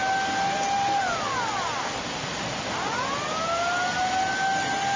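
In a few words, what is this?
siren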